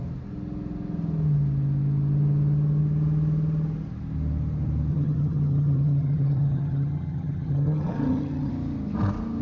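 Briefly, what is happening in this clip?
Dodge Challenger R/T's 5.7-litre Hemi V8 heard from inside the cabin while cruising, a steady low drone whose pitch drops and climbs back several times as the driver eases off and gets back on the throttle.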